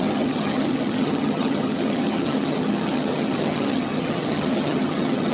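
Piper Turbo Arrow's turbocharged six-cylinder engine and propeller droning steadily in flight, heard from inside the cabin.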